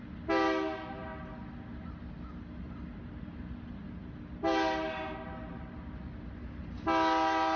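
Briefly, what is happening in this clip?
Diesel freight locomotive's air horn sounding for a level crossing.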